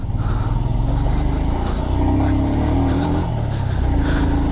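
Motorcycle engine pulling hard under throttle while overtaking a car on a loose gravel track, over a heavy low rumble of wind and road noise. The engine note rises and holds about two seconds in, then again near the end.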